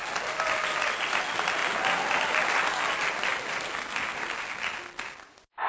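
Many people clapping, a dense steady patter. It cuts off suddenly near the end, and louder crowd noise follows straight away.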